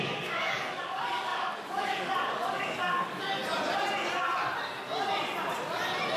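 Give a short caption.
Spectators at a cage-side MMA fight shouting and calling out over one another, several voices at once, with no single speaker standing out.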